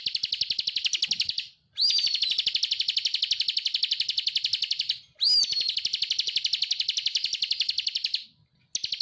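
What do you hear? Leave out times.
Ciblek kristal (a prinia) singing.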